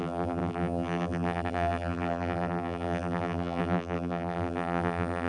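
Helicopter hovering low: steady rotor and turbine noise with a thin, high, steady whine on top.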